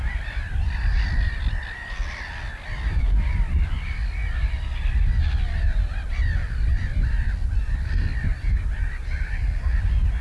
Terschelling, West aan Zee, meeuwenkolonie
5 July 2021, 22:09